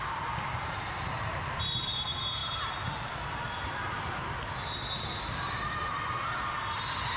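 Steady din of a large volleyball hall: many voices, volleyballs being struck and bouncing in a few sharp knocks, and a couple of high held whistle blasts.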